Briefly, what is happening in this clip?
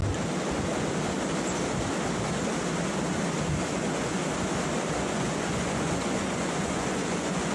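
Steady rush of river rapids.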